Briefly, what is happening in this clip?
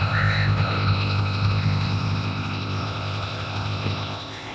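Sonalika DI 740 III tractor's diesel engine running steadily.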